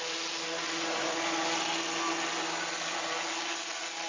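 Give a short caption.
High-pressure water jet from a pressure-washer lance blasting marine growth off a fiberglass boat hull: a loud, steady hiss of spray over an unbroken machine drone.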